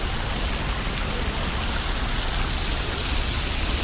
dresden, prager str, sputnik fountain
seventies sculpture fountain in form of a sputnik
soundmap d: social ambiences/ in & outdoor topographic field recordings
parger straße, 17 June